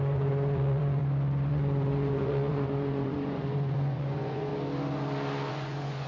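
Avro Shackleton's four Rolls-Royce Griffon piston engines running with a loud, steady drone as the aircraft flies low toward the listener. Near the end the engine note falls as it passes overhead, with a growing rush of propeller noise.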